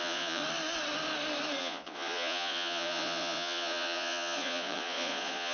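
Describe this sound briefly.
Milwaukee M18 cordless chainsaw cutting through a log, the electric motor's whine sagging in pitch as it bogs under load and climbing again as it frees up.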